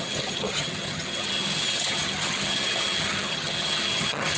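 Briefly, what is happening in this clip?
Kitchen handling sounds as a stick of butter is unwrapped and cut over a pot: light clicks and rustles over a steady hiss.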